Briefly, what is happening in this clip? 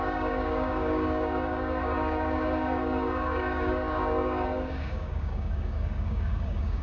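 Train horn sounding four blasts of several notes at once in the long-long-short-long pattern of a grade-crossing warning.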